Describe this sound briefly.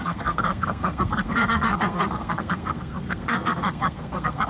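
Pekin ducks quacking.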